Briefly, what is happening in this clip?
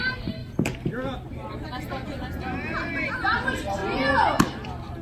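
Girls' voices calling and chattering from the softball field and dugout.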